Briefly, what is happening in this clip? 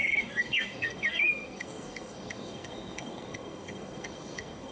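Male Japanese thrush (kurotsugumi) singing.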